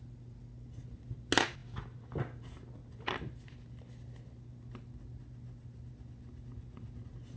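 A few light clicks and clacks of coloured pencils being set down and picked up on a desk, the sharpest about one and a half seconds in.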